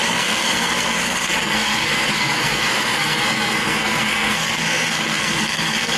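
Kenwood countertop blender running steadily at full speed, puréeing a wet mix of fried onion, yogurt, garlic and ginger into a smooth sauce.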